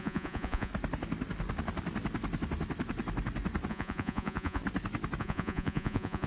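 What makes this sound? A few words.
helicopter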